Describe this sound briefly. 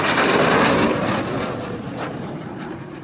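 Loud jet engine noise from Eurofighter Typhoon fast jets flying overhead and climbing out after take-off. It swells and fades in several stretches that break off abruptly and start again.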